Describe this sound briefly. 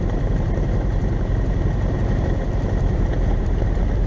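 Cessna 172N's four-cylinder Lycoming engine and propeller idling steadily, heard from inside the cockpit.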